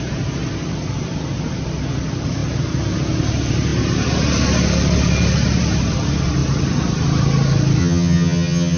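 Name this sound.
engine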